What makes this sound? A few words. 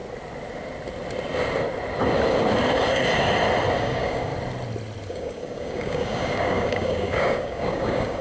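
ocean water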